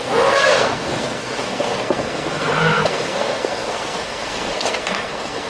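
Asian elephants splashing as they wade quickly through a shallow river, water churning steadily around their legs. A short loud call rises and falls about half a second in, and a fainter one comes near three seconds.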